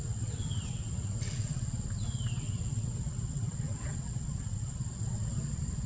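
Outdoor ambience: a steady low rumble under a constant thin high whine, with two short falling chirps, about half a second in and again about two seconds in, and a single sharp click between them.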